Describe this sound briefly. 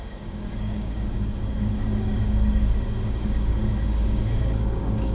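Road traffic rumble.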